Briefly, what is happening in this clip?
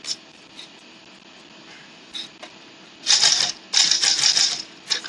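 Manual typewriter keys clacking in quick runs with short pauses between, as a test line is typed on paper that turns out to smudge.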